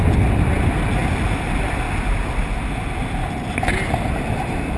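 Wind rushing over the camera microphone during a skydive: a steady, rumbling noise of air, with a couple of faint clicks about four seconds in.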